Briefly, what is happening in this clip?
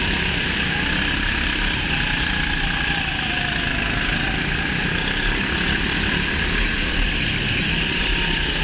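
Go-kart driven on a track.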